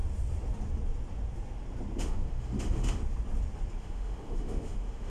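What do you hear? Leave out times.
Volvo B8L double-decker bus driving, heard from inside the upper deck: a steady low rumble of engine and road.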